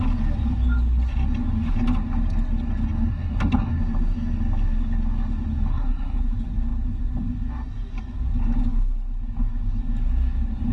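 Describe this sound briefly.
Jeep Comanche's engine running steadily under load as the truck crawls along an off-road trail, heard from inside the cab, with a low drone. Scattered sharp knocks and rattles from the truck jolting over the rough ground.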